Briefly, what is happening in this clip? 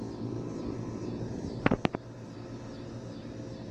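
Steady outdoor background with a low hum and faint, regularly repeating high chirps.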